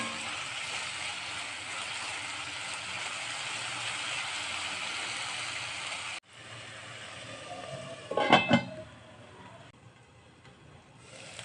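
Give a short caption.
Onion, capsicum and tomato masala sizzling in a non-stick kadai while a steel spoon stirs it, knocking against the pan several times.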